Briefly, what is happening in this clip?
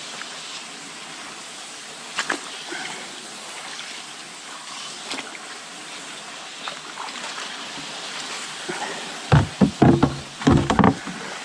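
Canoe paddling slowly through a leaf-covered stream: quiet paddle strokes in the water with a few sharp knocks of the paddle against the hull.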